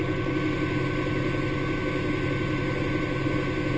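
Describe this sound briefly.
Honda Pioneer 1000 side-by-side's parallel-twin engine idling steadily, with the vehicle standing still.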